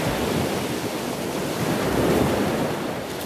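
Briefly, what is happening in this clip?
Surf washing onto a sandy beach at night.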